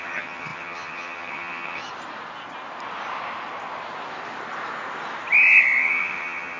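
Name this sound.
whistle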